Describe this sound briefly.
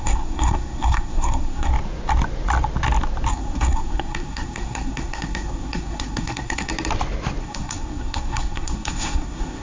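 Roccat Nyth gaming mouse being clicked and its scroll wheel turned.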